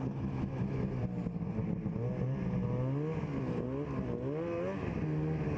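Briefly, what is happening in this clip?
Snowmobile engine heard from the rider's seat while riding.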